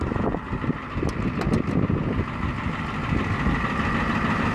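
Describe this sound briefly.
A vehicle engine idling steadily.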